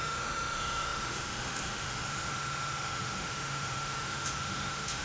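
Steady background hiss with a faint, thin, high-pitched hum, broken by a few light metal clicks from spanners on the motorcycle's rear axle and brake nuts.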